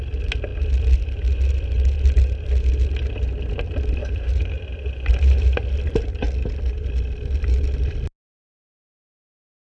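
Wind buffeting the microphone of a camera on a moving bicycle: a heavy, gusting low rumble with scattered clicks and rattles. The sound cuts off suddenly about eight seconds in.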